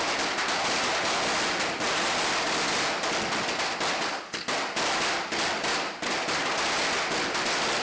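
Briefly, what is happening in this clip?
A long string of firecrackers going off. Scattered single bangs come first.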